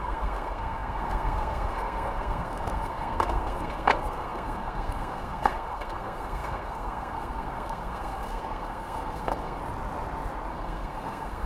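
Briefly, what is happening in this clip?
Road bike coasting downhill: wind rush on the microphone with road noise, and a steady high buzz from freewheeling rear-hub ratchets.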